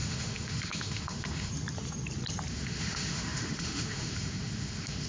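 Long-tailed macaques picking and grooming at a person's hand: scattered small clicks and taps, two sharper ones about a second in, over a steady low rumble.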